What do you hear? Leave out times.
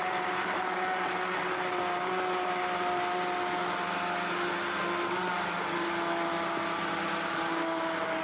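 Hand-held stick blender running in a jug of tomato soup, blending it smooth.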